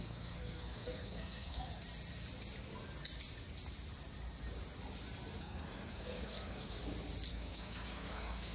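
Insects buzzing in a steady high-pitched drone, with short chirps scattered through it.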